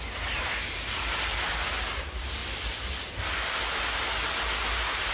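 Wind gusting outdoors, a rushing hiss that swells and fades in surges, with low rumble from wind buffeting the microphone.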